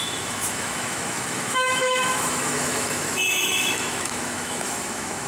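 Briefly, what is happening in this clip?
Street traffic noise with vehicle horns honking.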